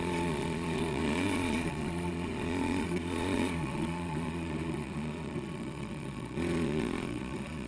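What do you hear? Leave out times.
Dirt bike engine running under way.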